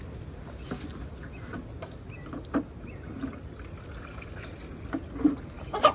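Water being scooped and poured, trickling faintly, with scattered light knocks and a cluster of louder sharp clatters near the end.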